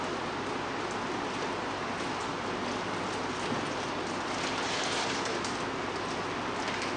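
Milk poured from a plastic pouch into a plastic tub, splashing most around four and a half to five and a half seconds in, over a steady hiss of background noise.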